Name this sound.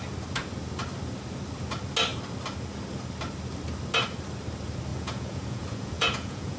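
wood fire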